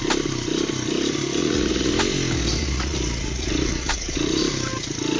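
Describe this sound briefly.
Small four-stroke dirt bike engine under throttle through a wheelie, its pitch wavering up and down as the throttle is worked, with a few sharp clicks.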